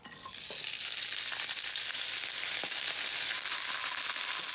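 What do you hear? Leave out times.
Chopped tomato, olives, garlic and baby spinach frying in hot olive oil in a cast-iron skillet.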